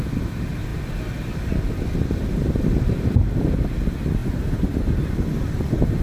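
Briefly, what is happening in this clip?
Distant aerial fireworks going off over a steady low rumble of wind on the microphone and city noise.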